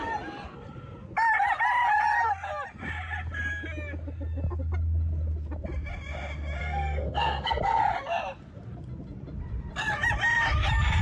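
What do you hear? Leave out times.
Gamecocks crowing in turn, about five crows, some overlapping from different birds.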